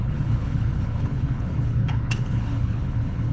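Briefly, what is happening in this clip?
Steady low hum of lab room machinery.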